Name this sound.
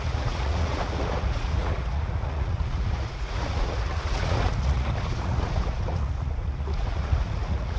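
ocean waves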